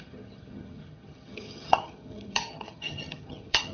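Peeled ginger pieces dropped by hand into a stainless-steel mixer-grinder jar. They make several light clinks against the metal, each with a short ring, over the second half. The sharpest comes about two seconds in and another near the end.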